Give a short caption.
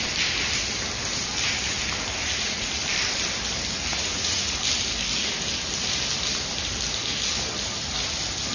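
Steady rain falling, an even hiss with a few louder spatters.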